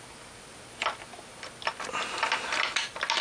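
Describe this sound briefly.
Slack drive chain inside a 2009 Polaris Sportsman 550's opened transmission clicking and rattling against its sprockets as it is worked by hand.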